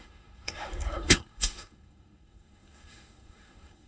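A camera on its tripod tipping over and hitting the ground: two sharp knocks about one and a half seconds in, a third of a second apart.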